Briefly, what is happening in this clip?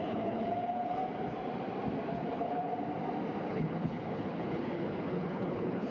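A 521 series electric multiple unit running past close by, with steady rolling noise and a slightly rising whine from its traction motors as it picks up speed.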